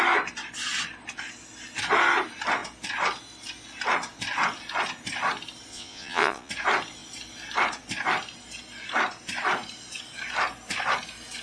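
An SMT pick-and-place machine at work: its placement head and gantry servos whir and whine in quick, irregular bursts, one or two a second, over a steady machine hum, as the head shuttles between the tape feeders and the board.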